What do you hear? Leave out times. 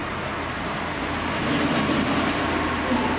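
TIG (argon) welding arc hissing steadily as filler rod is fed into the weld, over a steady low hum.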